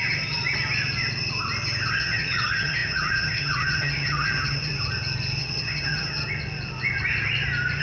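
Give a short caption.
Birds chirping in quick, busy calls, with a steady high-pitched hum underneath.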